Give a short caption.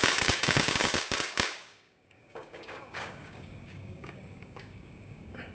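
A string of firecrackers going off.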